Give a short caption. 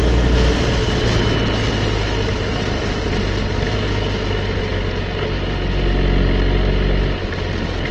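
BMW R1250 GS Adventure's boxer-twin engine running while riding.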